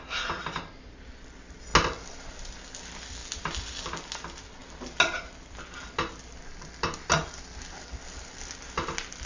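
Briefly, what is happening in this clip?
Rolled tortilla wraps sizzling as they toast in a stainless steel frying pan, with metal tongs clicking and scraping against the pan as they are turned.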